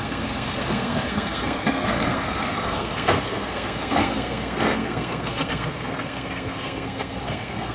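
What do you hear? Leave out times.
Sumitomo hydraulic excavator's diesel engine running steadily under load while it digs into a soil bank.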